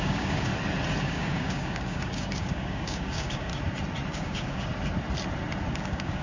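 Steady low rumble of car cabin noise, with scattered faint clicks over it.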